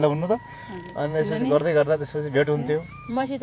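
People talking, with a steady high-pitched drone of insects running underneath.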